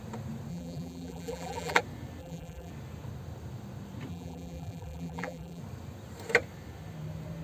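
Hyundai Ioniq's electric air-conditioning compressor running with a low, steady hum. Two sharp clicks stand out, about two and six and a half seconds in, with a few fainter ticks between them.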